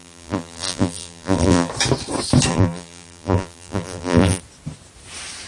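Scissors, loose plastic straws, a marker and a steel ruler being picked up and gathered off a tabletop: a string of short knocks and clatters, loudest about one and a half to two and a half seconds in.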